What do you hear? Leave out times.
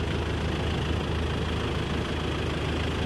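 Ford Ranger pickup's engine running steadily as the truck drives slowly past.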